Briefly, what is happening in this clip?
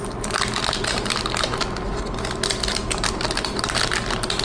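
Hands handling cardboard and plastic SSD packaging: irregular clicks, taps and crinkling in several bursts.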